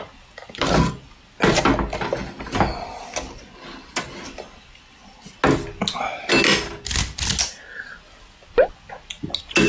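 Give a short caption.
Scattered clicks, taps and rustles of eating at a table: chopsticks tapping against paper ramen cups and a kimchi plate, cups picked up and set down on a metal tray, and a cup-noodle lid peeled back.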